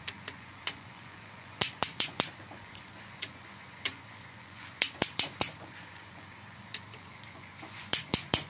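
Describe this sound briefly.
Ratchet wrench clicking as connecting-rod cap bolts are tightened on a Nissan MR18 engine.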